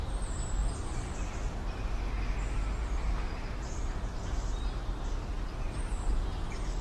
Soundscapes > Other
Pitlochry Railwaystation
Once again: the titel says it all: Pitlochry Station. The train from south going to Inverness. Just made it in time to start the recording. Sony PCM-M10 and them binaural Ohrwurm microphones and all that in autumn.
binaural, railway, railwaystation, train